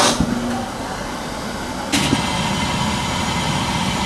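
A sharp click, then about two seconds in the fan of a Shinil fan heater starts up and runs with a steady whir and hiss: the heater coming on after its operate button was pressed.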